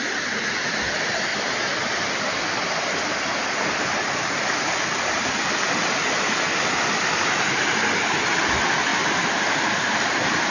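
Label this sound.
waterfall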